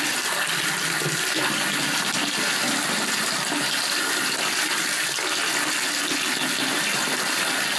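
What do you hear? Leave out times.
Water running steadily from a bathtub tap into a partly filled tub, with small splashes as a child's hands and plastic toys move in the water.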